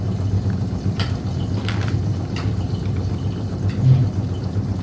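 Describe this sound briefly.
Metal spoon clicking lightly against a ceramic bowl a few times while spice powder is tipped in, over a steady low background hum.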